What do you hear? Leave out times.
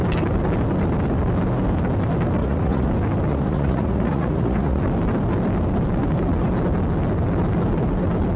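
Steady cabin noise of an Airbus A320-family airliner on the runway, heard by the window: jet engine and rumble from the wheels with a constant hiss, neither rising nor falling.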